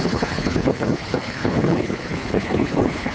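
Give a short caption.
Modified Nissan Patrol 4x4 on 44-inch tyres running steadily as it wades across a fast glacial river, its engine mixed with the rush of the water around the truck.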